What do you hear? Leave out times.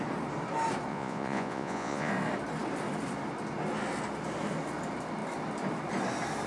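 Passenger train running at speed, heard from inside the carriage: a steady rumble of wheels on rails with occasional short clacks from the track.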